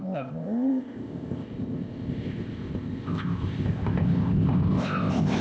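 BMW M3 rally car's straight-six engine revving up, then running hard with a rough, uneven note that grows steadily louder as the car approaches.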